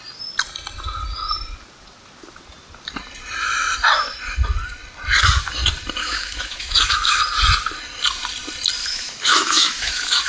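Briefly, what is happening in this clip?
Close-up wet chewing and lip-smacking of someone eating rice and fish curry by hand, with clicky mouth noises coming in clusters. Short high chirps repeat through it in the background.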